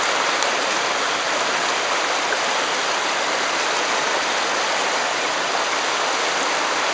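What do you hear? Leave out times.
River current flowing fast and rippling below, a steady even rush of water.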